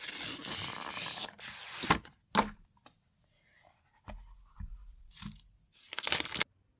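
Handling of a phone's paper-and-cardboard box and inserts: a second or so of rustling and scraping, then a few sharp taps and knocks, and a short final burst of scraping near the end.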